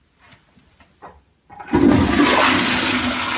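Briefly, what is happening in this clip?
Toilet flushing.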